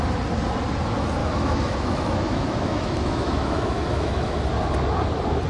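Lockheed T-33 Shooting Star's single turbojet engine running as the jet flies by, a steady, unbroken noise with a deep low rumble and faint humming tones in it.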